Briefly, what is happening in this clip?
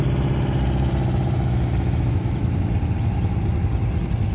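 A procession of vehicles rolling slowly past one after another, among them a lifted Jeep, a pickup, a Ford Mustang and two motorcycles, their engines running at low revs.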